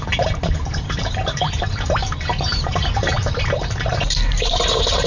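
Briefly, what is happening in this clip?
Thick fermented manure-and-weed liquid fertilizer sloshing and splashing as it is stirred with a stick and poured through a cloth strainer into a bucket.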